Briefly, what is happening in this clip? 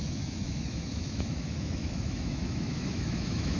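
High, rough surf breaking on the shore, a steady low rumbling wash of noise with no pause.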